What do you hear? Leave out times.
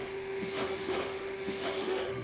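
Friction screw press for forging running under test.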